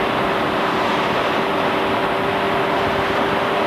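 Engine running at a steady speed with rushing wind noise, heard from on board a motorcycle riding along at cruising speed; the level and the engine's pitch stay even throughout.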